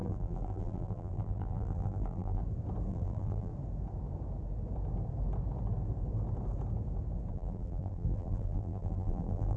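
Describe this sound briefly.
Steady road and engine noise of a car driving along, heard from inside the car.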